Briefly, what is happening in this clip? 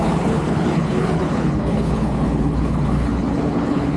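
City street traffic: buses and cars driving past.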